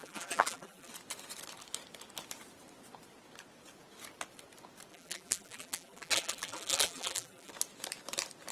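Clear plastic bag and paper packet of sewing-machine needles crinkling as they are handled and opened to take out a needle. Quiet, scattered crackles, busiest about six to six and a half seconds in.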